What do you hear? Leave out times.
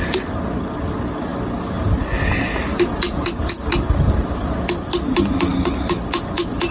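Flintknapping.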